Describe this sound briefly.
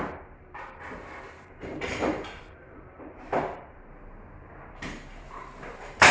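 Pneumatic nail gun firing into a treated-wood bed-base frame in quick runs of shots.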